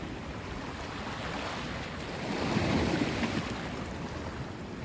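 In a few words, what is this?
ocean waves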